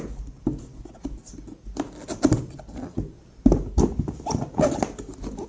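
Fingers scraping and tapping on a cardboard keyboard box as its end tuck flap is worked open: quick clusters of scratchy clicks and rubbing, busiest in two spells, about two seconds in and again in the second half.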